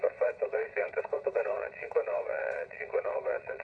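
A man speaking Italian over single-sideband radio on the 20 m band, heard through the Xiegu G90 transceiver's speaker with the thin, narrow sound of an SSB voice.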